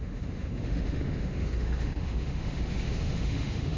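A car driving, heard from inside the cabin: a steady low engine and road rumble, with more road noise coming in about halfway through.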